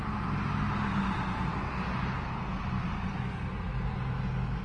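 Street traffic noise: a steady low engine hum with the hiss of tyres on the road swelling and then easing off.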